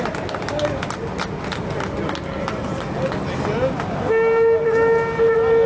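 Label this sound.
bus air brakes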